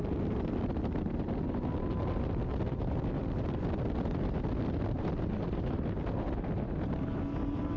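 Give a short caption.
Porsche 718 Boxster GTS driven hard on a race track, heard from onboard.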